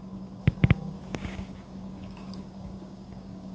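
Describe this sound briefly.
Handling sounds as chopped spring onion is sprinkled over the dish.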